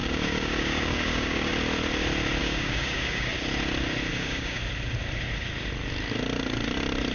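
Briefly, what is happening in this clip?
1997 Honda XR400's air-cooled single-cylinder four-stroke engine running under way.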